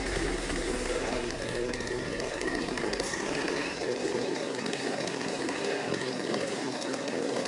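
McCulloch Pro Mac 610 two-stroke chainsaw engine idling steadily just after a cold start, its speed climbing in the last second.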